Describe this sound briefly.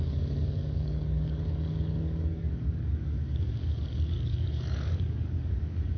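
Cars and trucks rumbling past in slow, crowded traffic.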